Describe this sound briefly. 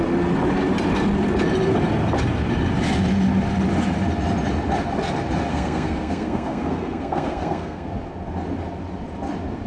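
Tosaden streetcar No. 210 pulling away: its motor whine rises in pitch as it accelerates, with wheels clicking over rail joints, and the sound fades as the tram recedes.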